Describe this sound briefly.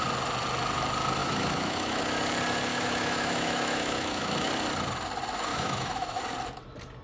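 Singer 107W53 cylinder-arm industrial sewing machine, driven by its table motor, stitching steadily at speed.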